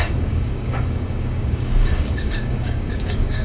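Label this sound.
computer mouse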